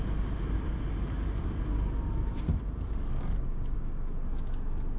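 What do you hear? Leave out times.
Car driving slowly, a steady low rumble of engine and tyres heard from inside the cabin.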